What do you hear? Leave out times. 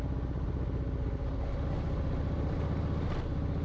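V-twin motorcycle engine cruising at a steady throttle, heard from the riding bike with road noise underneath; the engine note shifts slightly in pitch now and then.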